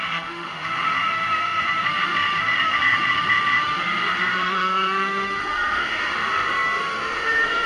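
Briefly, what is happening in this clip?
Racing go-kart engine running hard, its pitch climbing steadily as the kart gathers speed.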